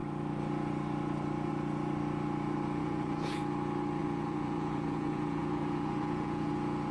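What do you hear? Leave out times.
Small electric water pump running with a steady hum, pumping water up into rooftop storage barrels that are still filling.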